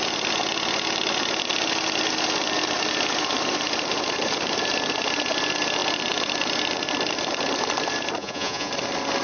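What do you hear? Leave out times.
A 16 horsepower Briggs & Stratton industrial V-twin petrol engine, the prime mover of a ride-on scale EMD F7 locomotive, running steadily while the train is under way.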